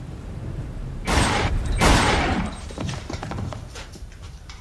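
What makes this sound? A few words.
gunshot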